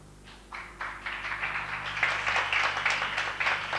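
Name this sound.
applause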